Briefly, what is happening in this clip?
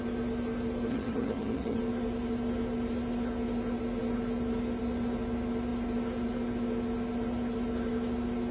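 Steady mechanical hum at one constant pitch over an even hiss, unchanging throughout, with no blast or impact.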